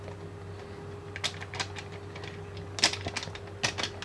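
Small paper powder packet crinkling in the hands as it is handled and emptied into a cup. The crinkling comes in short crackly bursts, about a second and a half, three and four seconds in.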